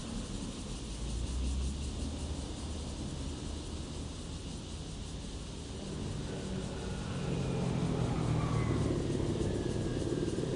秀林鄉銅門村, Hualien County - Rest area
Construction Noise, Cicadas sound, Traffic Sound, The weather is very hot
Zoom H2n MS+ XY